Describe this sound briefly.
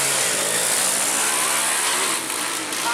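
Two stock Honda EX5 100cc four-stroke single-cylinder drag bikes launching off the line and revving hard as they accelerate away, their engine pitch climbing and dropping through the gear changes.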